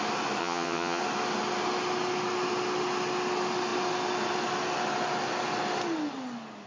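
Small canister vacuum cleaner motor running steadily with a whine over a rush of air, its exhaust blowing into pantyhose socks taped over the vent ports. It is switched off about five and a half seconds in and winds down, the whine falling in pitch.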